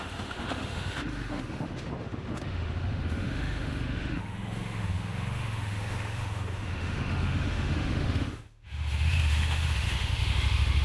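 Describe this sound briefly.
Adventure motorcycle engines running at low revs, the throttle rising and falling as the bikes crawl over a muddy off-road trail.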